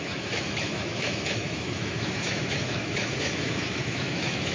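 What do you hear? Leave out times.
Container freight wagons rolling past on the rails: a steady rumble of steel wheels on track, with repeated clicks and knocks as the wheels cross rail joints.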